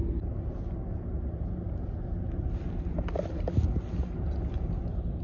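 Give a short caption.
Steady low outdoor rumble of harbour-side background noise.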